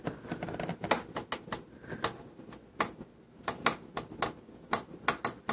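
Sharp, irregular clicks and taps, two or three a second, from a cat batting at a stick toy on a carpeted cat tree.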